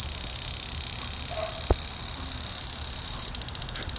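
Impact sprinkler on a lawn: a steady high hiss with a single sharp click about two seconds in, then, near the end, the sprinkler head's rapid, even ticking starts, about ten ticks a second.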